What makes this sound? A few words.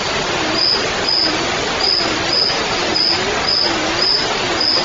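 cricket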